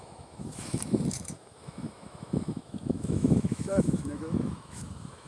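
Indistinct voices talking, with a few short sharp clicks scattered through.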